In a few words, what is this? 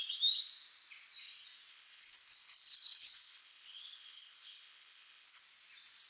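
songbird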